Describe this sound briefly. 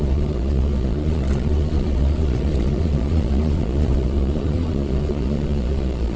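Car cabin noise while driving: a low engine and road rumble with the tyres running on a wet road.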